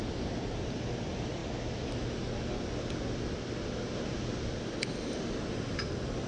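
Steady low roar of water pouring through an open dam spillway, with a few light clicks over it.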